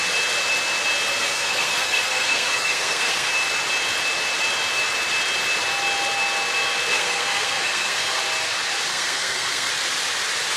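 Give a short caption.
O-gauge three-rail model trains running on the layout: a steady rolling roar of metal wheels on the track, with a thin high whine held throughout.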